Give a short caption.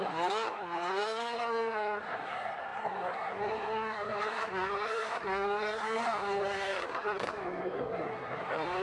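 Autocross car's engine revving hard, its pitch rising and falling again and again as it accelerates and brakes between the cones, with tyre squeal as it slides through the turns.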